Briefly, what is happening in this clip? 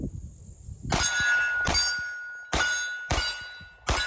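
Six shots from a Taurus GX4 9mm pistol.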